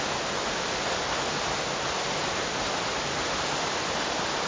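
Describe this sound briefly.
Mountain valley stream rushing over rocks: a steady, dense water noise that jumps in tone and level several times.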